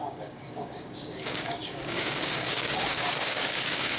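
Thin plastic shopping bag rustling and crinkling as it is handled and pulled off its contents, faint at first and growing louder from about one and a half seconds in.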